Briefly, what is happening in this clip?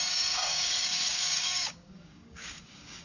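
Bosch cordless drill spinning a wire brush against a rusty steel balcony railing, scouring off rust and flaking paint.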